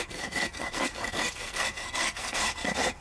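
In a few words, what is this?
hand saw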